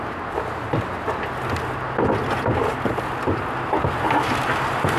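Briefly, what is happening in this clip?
Engine hoist being jacked up to lift a wooden lathe crate: irregular knocks and clanks from the hoist and the loaded crate.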